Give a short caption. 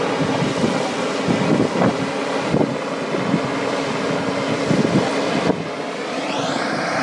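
Westland Sea King helicopter hovering: the steady rotor and twin-turboshaft engine noise, with wind buffeting the microphone.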